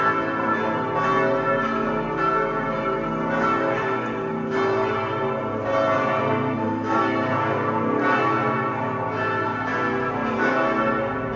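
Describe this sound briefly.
Five church bells, tuned A, B, C-sharp, E and high A, ring together in a continuous peal. The strikes overlap irregularly over a sustained ringing hum. The largest, deepest bell weighs about 3.1 tonnes, and the four lower bells were cast by Pfundner in 1961.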